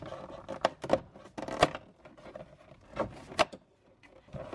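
Cardboard advent-calendar door being pushed in and torn open along its perforations: a string of sharp cracks and rustles.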